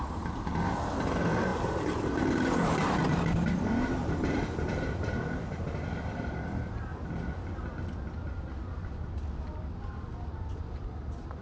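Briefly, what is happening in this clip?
Street traffic.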